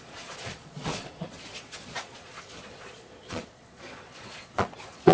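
A mostly quiet small room with a few brief knocks, two of them close together near the end.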